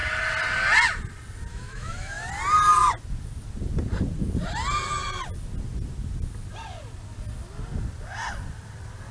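HGLRC Sector 5 V3 FPV quadcopter's motors on a 5S battery, heard from a distance, whining in a series of throttle bursts. Each burst rises or arches in pitch, and one cuts off sharply about two and a half seconds in.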